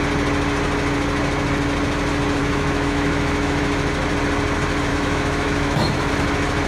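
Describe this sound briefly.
Garbage truck's engine running steadily.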